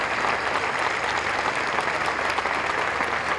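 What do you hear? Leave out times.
Large crowd applauding steadily, a dense crackle of many hands clapping at once.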